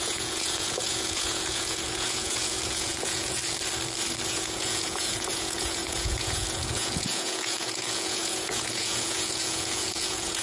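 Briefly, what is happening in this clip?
Shredded beef sizzling in a stainless steel frying pan as its water cooks off, with a wooden spatula scraping and clicking against the pan as it is stirred. A steady hum sits underneath.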